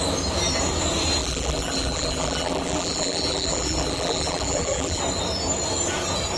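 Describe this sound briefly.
Zoomlion crawler bulldozer working gravel: its steel tracks give a steady high squeal over the low drone of the diesel engine.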